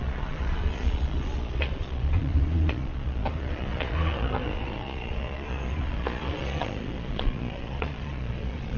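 City street ambience: a steady low rumble of traffic, with scattered sharp taps and clicks from about a second in to near the end.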